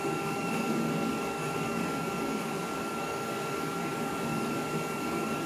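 Steady machine hum of a running Macintosh SE, a low noisy drone with thin, unchanging whining tones over it.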